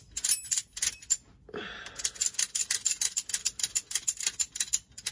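Ratchet strap buckle being worked by hand, its pawl clicking in quick runs: a short burst of clicks, then after a brief pause a longer run of about seven clicks a second.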